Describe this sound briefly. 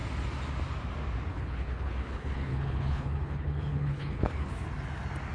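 Street traffic: vehicle engines running and passing, a steady low rumble with engine hums that rise and fade as vehicles go by.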